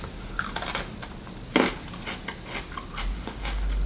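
Crisp crunching and chewing of a raw green almond fruit's firm green hull, as a series of irregular crunches with one louder crunch a little under two seconds in.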